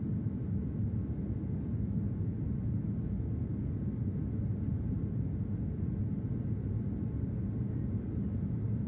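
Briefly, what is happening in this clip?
Steady cabin noise of a Boeing 787-9 in flight, heard from a window seat: an even, unchanging low hum of engines and airflow.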